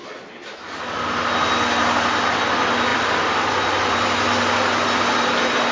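Jet aircraft turbine noise on the ramp: a steady rush with a constant hum and a higher whistle. It comes up quickly about a second in and then holds steady.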